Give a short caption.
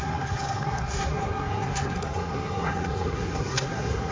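Steady low hum and rush of air inside an Airbus A350 cabin from the air conditioning and onboard systems, with steady high tones over it and a few faint clicks.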